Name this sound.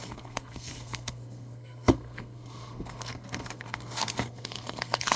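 card pack wrapper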